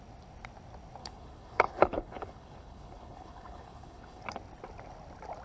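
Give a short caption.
Water lapping and splashing around an inflatable float tube, with a few short sharp splashes or knocks.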